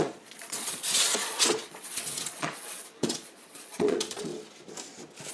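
A styrofoam packing insert being worked out of a cardboard box: foam scraping and rubbing against cardboard and plastic wrap in irregular bursts.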